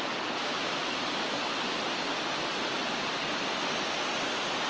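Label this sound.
waterfall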